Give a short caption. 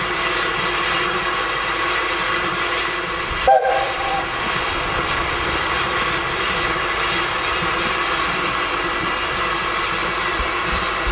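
Narrow-gauge steam locomotive moving slowly alongside a platform, with a steady hiss of steam throughout.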